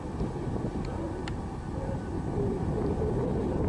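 Wind buffeting the microphone outdoors: an uneven low rumble with a few faint ticks.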